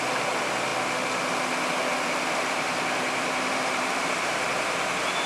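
Alerce diesel railcar set running steadily as it crosses a steel girder bridge, its engine hum under an even, steady hiss.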